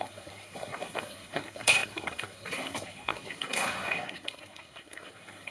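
Fish soup boiling in a wok, bubbling and popping steadily, with a ladle stirring through the broth; a couple of louder stirring sounds come about two and four seconds in.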